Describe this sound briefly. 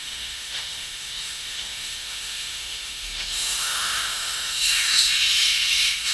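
Handheld steam cleaner jetting steam onto a gearbox casing.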